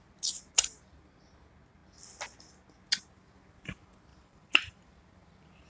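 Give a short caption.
Close-miked mukbang eating sounds: wet mouth smacks and sharp clicks from chewing and handling seafood boil shrimp, coming as separate snaps at irregular intervals.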